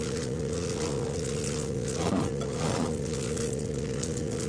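Hand squishing and kneading a raw minced-chicken, bread and egg mixture in a bowl, over a steady low hum. A short louder sound comes about two seconds in, and a smaller one a little after.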